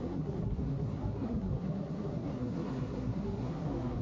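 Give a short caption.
Breaking surf and foaming wash in shallow sea water, with strong wind buffeting the microphone as a heavy low rumble underneath.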